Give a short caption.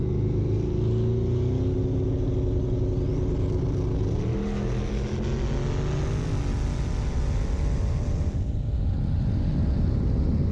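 Twin-turbocharged V8 drag cars launching at full throttle, the engine pitch climbing and dropping back at each gear shift.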